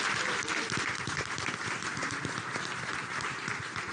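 Audience applauding in a large hall, with many sharp claps that are densest in the first two seconds and then thin out.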